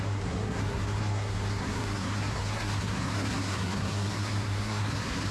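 Four Mercury 600 V12 outboard engines running together underway: a steady low drone, with water rushing in the wake and wind over it.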